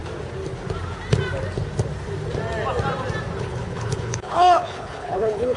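Young footballers' voices calling and shouting across an outdoor pitch, with one loud high shout about three-quarters of the way through. There are a couple of sharp thuds of a football being kicked.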